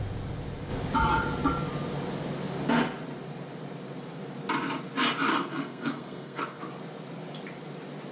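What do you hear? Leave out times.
Pots, pans and metal lids knocking and clattering on a stovetop as cookware is moved about: a run of separate knocks.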